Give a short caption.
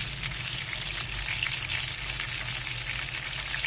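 Oil sizzling steadily around a large piece of fish shallow-frying in a nonstick pan, with fine crackles throughout.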